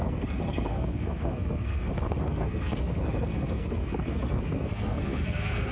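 Steady wind buffeting the microphone while riding in the open in traffic, with a low rumble of road and engine noise underneath.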